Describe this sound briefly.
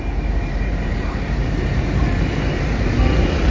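Deep engine rumble of an approaching diesel-electric freight locomotive (R183, hauling cement hopper wagons), growing steadily louder.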